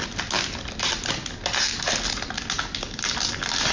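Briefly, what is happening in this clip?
Cellophane wrapper of a 2021 Donruss football cello pack crinkling as it is torn open and worked off the cards by hand.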